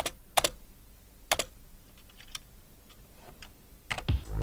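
Computer keyboard keystrokes: a few sharp, separate key clicks in the first two seconds, then a quicker run of clicks near the end.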